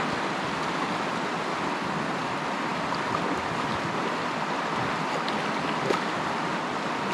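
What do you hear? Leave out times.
Steady rush of a shallow, fast river running over rocks.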